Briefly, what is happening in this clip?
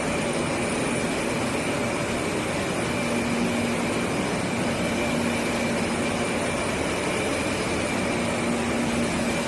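Large Waldrich Siegen heavy-duty roll lathe running, turning a big steel roll with the tool cutting chips: a steady machine noise with a constant high whine.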